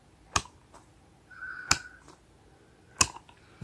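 Three sharp clicks, just over a second apart, over near silence, from a hand handling a water-filled squishy ball close to the microphone.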